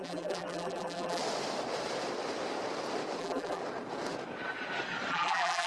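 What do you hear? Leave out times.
Jet noise from a Dassault Rafale fighter's twin M88 turbofan engines.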